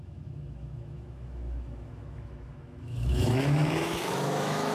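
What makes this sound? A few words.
car engine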